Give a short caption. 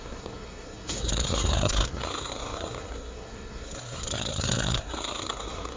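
Domestic tabby cat purring steadily while dozing.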